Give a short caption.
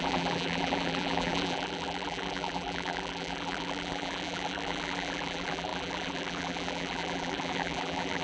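Multi-head computer embroidery machine running steadily as it stitches.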